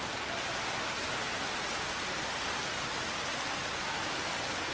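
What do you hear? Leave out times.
Heavy rain pouring steadily onto a flooded street, a constant even hiss of falling and splashing water.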